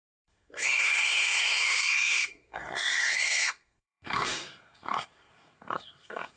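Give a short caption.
Pigs calling: a string of short, separately recorded pig calls, some high-pitched and rising and falling in pitch. They are cut together with abrupt starts and stops.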